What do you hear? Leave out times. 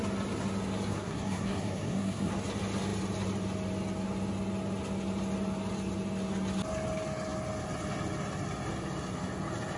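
Self-propelled forage harvester running steadily under load as it cuts and chops standing maize, with the engine of the tractor hauling the trailer alongside.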